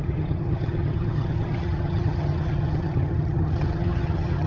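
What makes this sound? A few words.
aircraft engine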